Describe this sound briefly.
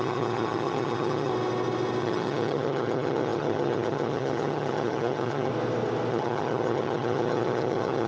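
Metal lathe running under power with a steady motor and gearbox hum as it turns a hardened steel axle against a carbide insert, taking about a twenty-thousandths cut off the old splines.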